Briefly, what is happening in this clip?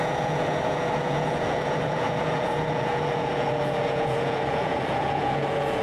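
Kintetsu 3200 series train heard from inside the car in a subway tunnel: the GTO-VVVF inverter's whine over steady wheel and rail rumble, its tones falling in pitch as the train slows.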